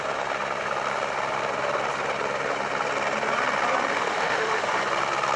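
Light single-engine helicopter's rotor and turbine running as it comes in low to land, growing steadily louder as it approaches.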